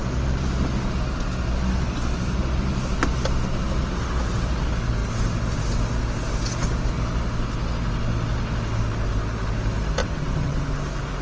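Steady low engine drone heard from inside a car's cabin as the car creeps through snow behind a tractor, with a few faint clicks.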